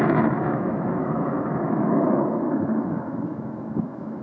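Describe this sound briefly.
Avro Vulcan jet bomber's four Rolls-Royce Olympus turbojets flying past.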